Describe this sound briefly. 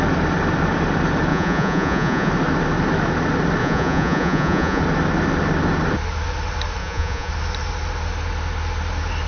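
Emergency vehicles idling: a steady low engine rumble.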